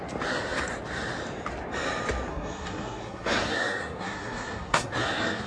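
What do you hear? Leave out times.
A person breathing hard while walking up outdoor steps.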